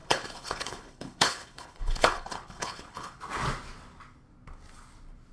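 Hockey card packaging being handled and torn open: several sharp snaps, then a longer crinkling rustle of wrapper about three and a half seconds in.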